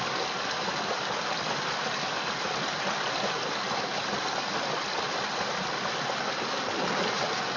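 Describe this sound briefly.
Small creek waterfall pouring into a shallow pool: steady rushing and splashing water.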